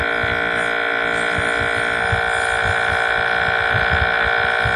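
A fan running with a steady hum carrying several held tones, loud against the voice, with faint low thumps now and then.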